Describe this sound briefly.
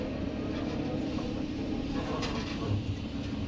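Kobelco SK200 hydraulic excavator's diesel engine and hydraulic pump running under load as the boom lifts a loaded bucket and the upper structure swings, heard from inside the cab: a steady drone.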